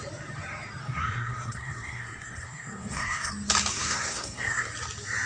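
Crows cawing several times, with handling noise from cloth and a plastic wrapper and one sharp crackle about two-thirds of the way in.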